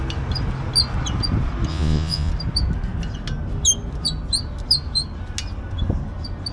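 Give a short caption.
Hand tools clicking and knocking on the steel winch of a 6x6 military wrecker, over a low steady rumble.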